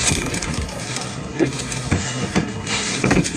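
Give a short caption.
Aluminium drink cans knocking and clinking against each other and the counter as they are handled, in a handful of sharp knocks over a steady low hum.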